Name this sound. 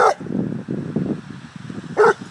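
dog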